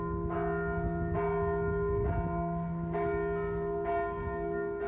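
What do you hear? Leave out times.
Several church bells ringing together in a continuous peal.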